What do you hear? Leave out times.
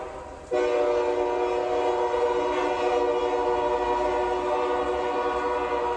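Train horn blowing a steady chord of several tones.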